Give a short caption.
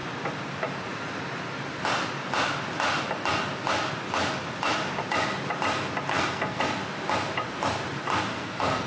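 Mallet tapping on the differential carrier of a GM 8.5-inch 10-bolt rear axle, driving the carrier with its side bearings and shims into the housing without a case spreader. A few spaced knocks.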